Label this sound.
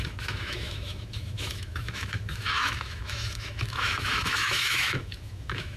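paper rubbing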